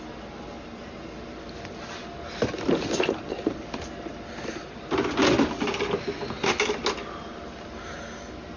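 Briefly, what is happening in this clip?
Scattered clicks, light knocks and rustles of hands working gauze ties and a small instrument at a stainless steel exam table. They come in three short clusters.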